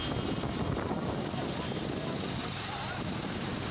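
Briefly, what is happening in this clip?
Farm tractor engines running as a line of tractors idles and drives along a road, a continuous loud engine rumble with people's voices mixed in.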